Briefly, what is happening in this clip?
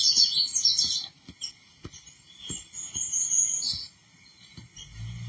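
Small songbirds chirping and trilling in short high-pitched bursts, several times, played from a bird video through small desktop computer speakers.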